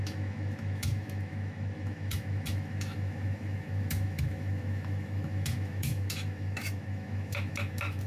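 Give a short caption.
Kitchen knife mincing crushed garlic cloves on a cutting board.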